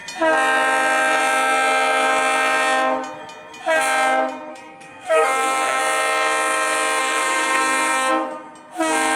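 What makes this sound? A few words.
train horn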